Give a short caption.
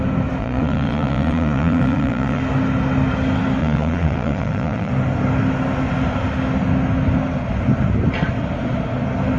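Komatsu PC130 13-ton excavator's diesel engine running under hydraulic load, its tone stepping up and down several times as the boom and arm are worked.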